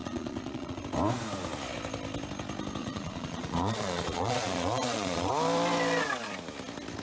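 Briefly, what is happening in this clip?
Makita MEA3201M 32cc two-stroke chainsaw engine running, revved up and let fall back to idle over and over.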